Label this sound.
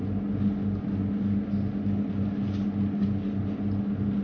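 hum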